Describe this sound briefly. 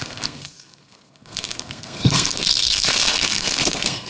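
Foil-wrapped trading-card pack being crinkled and torn open, a long run of rustling and crinkling.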